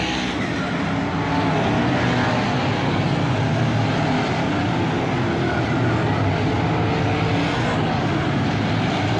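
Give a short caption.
A pack of dirt modified race cars running at racing speed on a dirt oval: a loud, continuous din of several engines that swells and eases as the cars pass and recede.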